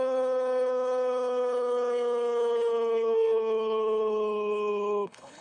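Football commentator's drawn-out Brazilian goal call, a single "gol" held as one long loud note for over five seconds, slowly falling in pitch and cutting off suddenly near the end.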